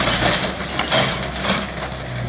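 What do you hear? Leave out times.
Skid steer engine running under changing load, its pitch rising and falling, with scattered cracks and crunches of wood and debris being broken during a house demolition.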